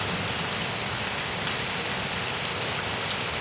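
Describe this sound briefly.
Heavy thunderstorm rain pouring steadily, with strong wind gusting over the microphone as a low rumble.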